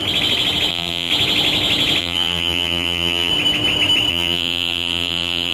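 Canary singing: one long unbroken run of rapid high-pitched trills, shifting to a smoother, purer rolling tone about halfway through and back to a fast trill near the end.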